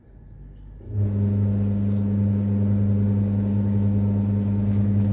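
A steady low electrical hum switches on about half a second in and holds at one constant pitch.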